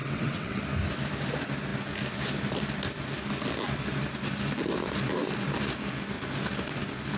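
Metal zipper being unzipped on a thin nylon stuff pouch, in a few short rasps with nylon fabric rustling, the loudest a little past the middle.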